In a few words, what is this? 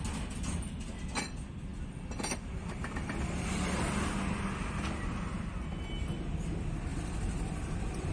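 differential gears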